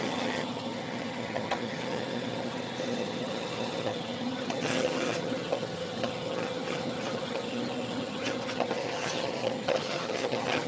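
Vacuum cleaner running steadily, its hose nozzle sucking dust off the plastic underside of a Roomba robot vacuum, with scattered clicks as the nozzle knocks against the plastic.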